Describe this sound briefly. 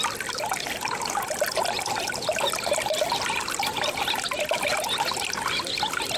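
Shallow stream water trickling and babbling over stones: a steady flow made of many small overlapping gurgles.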